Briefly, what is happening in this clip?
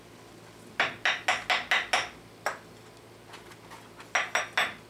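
Hammer knocking on a metal sand-casting flask and its clamps.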